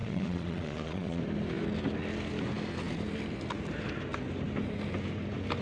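A steady low engine hum, with soft footsteps on concrete steps every second or so.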